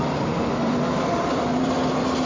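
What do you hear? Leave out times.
Diesel engines of heavy Hino dump trucks labouring up a steep hairpin climb, their pitch rising and falling as they pull through the bend.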